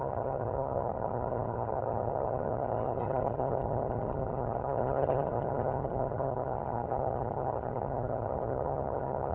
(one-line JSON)
{"title": "In-Route, Texas Eagle, TX, USA - Texas Eagle Amtrak, Contact Mics on Window", "date": "2015-12-25 11:10:00", "description": "Recorded with a pair of JrF contact mics and a Marantz PMD661.", "latitude": "30.73", "longitude": "-97.44", "altitude": "177", "timezone": "America/Chicago"}